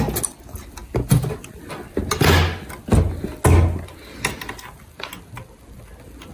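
Irregular clicks and knocks of a bare graphics card board and its detached cooler being handled and fitted on an open motherboard, with two louder knocks about two and a half and nearly three and a half seconds in. The knocking thins out near the end.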